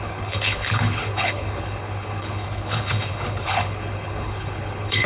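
Kitchen knife chopping Scotch bonnet pepper on a wooden cutting board: scattered knocks of the blade on the board, with a quick cluster of louder knocks near the end.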